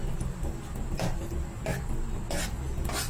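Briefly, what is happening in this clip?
Steel spoon stirring grated pumpkin roasting in ghee in a steel kadhai, clinking and scraping against the pan at irregular intervals.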